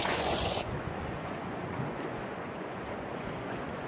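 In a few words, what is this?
bicycle tyres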